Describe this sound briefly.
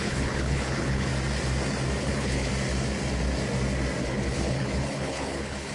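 Propeller engines of a high-wing turboprop transport aircraft running as it taxis.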